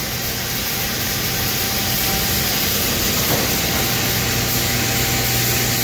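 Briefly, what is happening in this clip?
Blueberry sorting line running: a steady machine hum under a loud hiss.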